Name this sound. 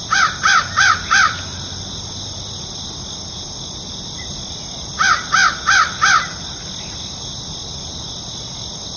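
crow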